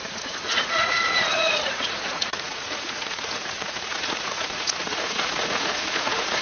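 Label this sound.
rain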